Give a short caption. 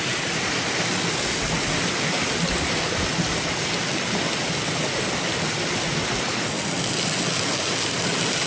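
A river flowing, a steady rushing water noise.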